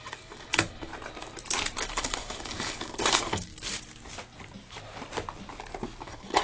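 Plastic wrap on a trading-card box crinkling and rustling as the box is handled and turned over in the hands. Sharper taps come about a second in, midway, and twice near the end.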